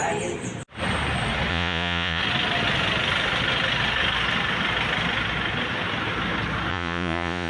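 A steady low rumbling noise starting abruptly after a cut about half a second in, even and unbroken to the end. Before the cut, a brief voice.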